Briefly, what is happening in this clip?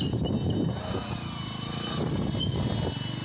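Motorcycle being ridden, heard from the saddle: the engine runs under rough wind buffeting on the microphone.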